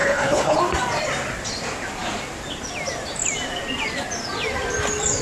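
Birds chirping faintly, with a run of short chirps that fall in pitch in the middle. A single sharp knock comes about half a second in.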